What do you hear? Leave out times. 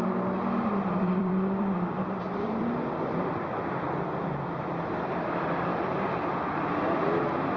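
Several Ferrari sports cars, among them a 458 Spider and an F430 Spider, accelerating hard away from an intersection one after another. Each engine climbs in pitch and drops abruptly at every upshift.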